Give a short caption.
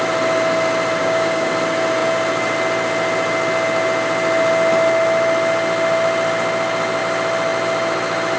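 Tractor-driven Gafner Roto side-discharge manure spreader running, a steady machine sound with a whining tone.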